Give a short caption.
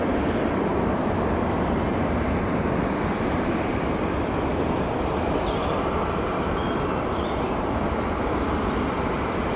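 Airbus A380's four jet engines at climb power just after takeoff.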